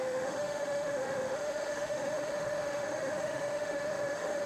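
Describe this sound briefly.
Gas torch flame burning steadily, a constant rushing hiss with a wavering mid-pitched tone in it, as it heats a steel motorcycle shift shaft joint so the parts can be pressed together.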